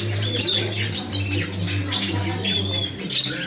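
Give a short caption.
A chorus of caged small birds, budgerigars and canaries among them, chirping and calling in short overlapping notes.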